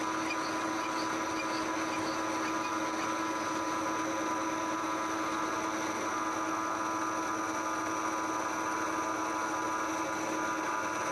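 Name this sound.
lathe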